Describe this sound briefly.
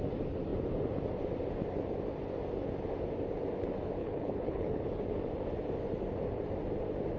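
Steady rush of wind over the microphone while riding at about 50 mph, with the Honda Monkey 125's single-cylinder engine running at a constant cruising speed underneath.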